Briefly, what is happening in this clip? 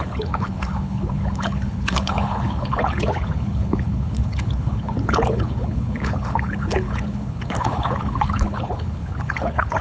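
Kayak paddle strokes in calm lake water: scattered drips, trickles and small splashes as the blades dip and lift.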